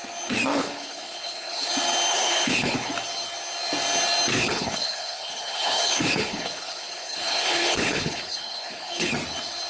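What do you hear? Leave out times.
Hilti SD 5000-A22 cordless drywall screwdriver with a collated-screw magazine driving screws through ceiling plasterboard into timber, one after another. The motor whines steadily, and its note swells as each screw goes in.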